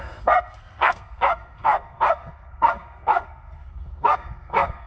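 Dog barking repeatedly, about two short barks a second.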